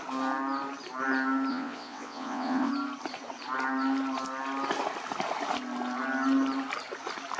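A chorus of frogs calling after rain: low, drawn-out calls about half a second long, repeating one after another and overlapping, with quick high chirps repeating about three times a second above them.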